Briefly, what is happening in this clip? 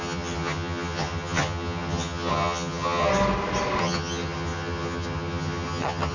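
The metal bottom cover of a Dell Inspiron laptop being fitted back onto the chassis and pressed into place.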